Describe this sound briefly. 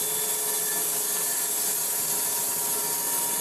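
Electric R 100 mobile band sawmill's bandsaw blade cutting lengthwise through a log as the saw head feeds along it: a loud, steady sawing noise with a few faint steady tones running through it.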